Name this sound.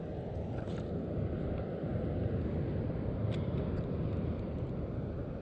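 wind noise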